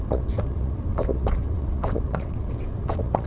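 A person gulping a green chlorophyll juice drink from a bottle, with a series of about seven swallows at an irregular pace.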